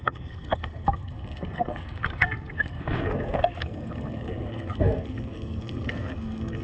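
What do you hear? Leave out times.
Underwater sound picked up by an action camera in its housing.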